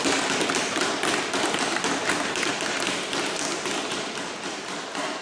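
Applause from many people: dense, overlapping hand clapping that slowly dies away toward the end.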